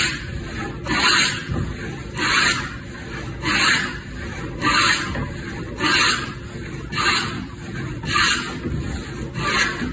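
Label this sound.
hand plane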